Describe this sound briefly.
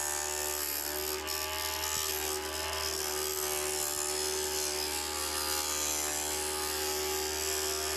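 Homemade disc sander driven by a 775 DC motor, running with a steady whine while workpieces are pressed against the spinning sanding disc, giving a rough grinding rasp.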